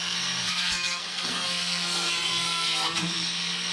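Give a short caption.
Angle grinder with a flap disc grinding rusted sheet steel on a car's rocker area, running steadily, its high motor whine wavering slightly as the disc is pressed against the metal.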